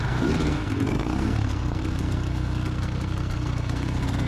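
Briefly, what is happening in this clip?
Enduro motorcycle engine running close by, revved up and down again and again as the throttle is blipped while riding off-road.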